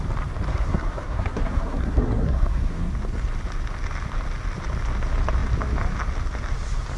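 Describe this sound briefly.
Car driving on a gravel road: steady tyre and road noise with wind on the microphone.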